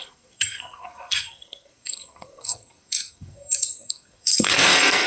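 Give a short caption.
Light clicks and taps of small metal scope-mount parts being handled, including scope rings and an Allen key.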